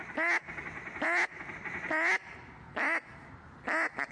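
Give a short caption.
Hand-held duck call blown in a series of loud quacks.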